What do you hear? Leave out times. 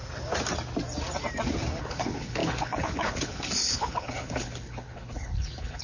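Chickens clucking, with scattered knocks and clatter from handling the wooden coop and its door.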